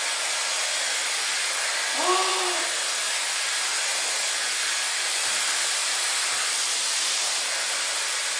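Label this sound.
hair dryer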